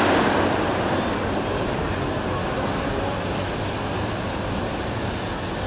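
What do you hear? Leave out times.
Large twin-engine motor yacht cruising past.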